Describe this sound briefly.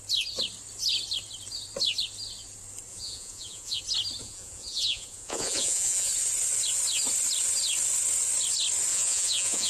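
Frozen peas and diced carrots hitting hot ghee in a nonstick pan.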